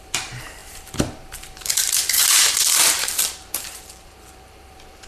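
Trading cards and a foil pack wrapper being handled, crinkling and rustling. There are a few light clicks in the first second, and it is loudest and densest from about two to three seconds in.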